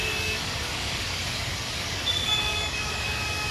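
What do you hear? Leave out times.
Road traffic rumbling, with car horns honking.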